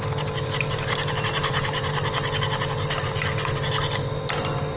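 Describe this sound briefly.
Wire balloon whisk beating eggs in a glass bowl: a fast, scratchy ticking of the wires against the glass.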